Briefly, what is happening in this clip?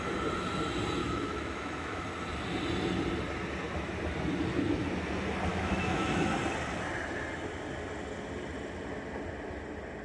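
Siemens Desiro class 460 electric multiple unit running past close by: wheels rumbling on the rails, with steady high tones over the rumble. It is loudest as the last car goes by and fades away after.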